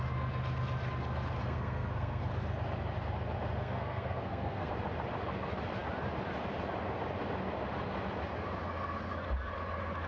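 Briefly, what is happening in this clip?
Loaded coal train rolling past: steel wheels and cars rumbling on the rails over a steady diesel drone from its GE ES44AC distributed-power locomotives.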